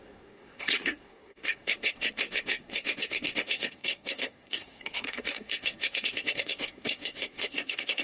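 Chef's knife chopping a red onion on a wooden cutting board: a knock about half a second in, then quick, even strokes of the blade on the board, about five a second, stopping near the end.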